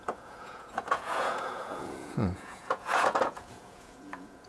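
Handling sounds from the opened power supply's case and front panel being moved and taken off: a few sharp clicks and rubbing, with a louder scraping rattle about three seconds in.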